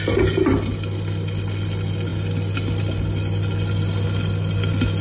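Enamel pot lid clattering down onto the pot with a short metallic ring, then the snow peas sizzling quietly inside the covered pot.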